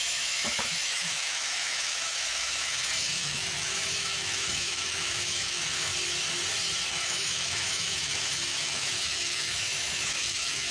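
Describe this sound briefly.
A loud, steady hiss that does not change, with faint muffled voices underneath.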